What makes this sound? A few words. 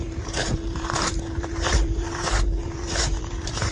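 footsteps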